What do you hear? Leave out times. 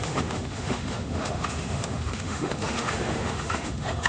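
A young calf making short sounds and struggling as hands push a green herbal stomach-remedy paste into its mouth, with wet handling noises and scattered clicks.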